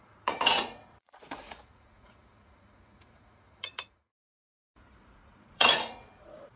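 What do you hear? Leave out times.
Glass plate, glass oil bottle and dishes clinking and knocking on kitchen surfaces: a handful of separate knocks and clatters.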